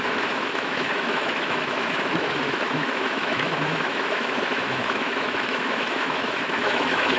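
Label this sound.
river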